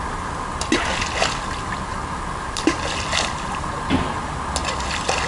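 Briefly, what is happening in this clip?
Water sloshing at a riverbank, with a few sharp plops and splashes.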